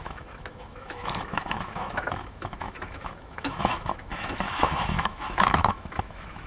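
Footsteps on paving slabs: an irregular run of short knocks and scuffs, with a few louder steps around the middle.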